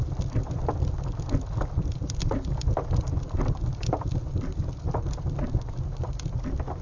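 Steady rain with a deep rumble underneath, and a grandfather clock ticking through it as sharp clicks.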